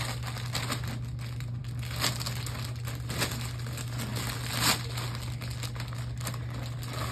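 Clear plastic bag crinkling and rustling as it is handled and pulled open, with a few sharper crackles, the loudest about four and a half seconds in.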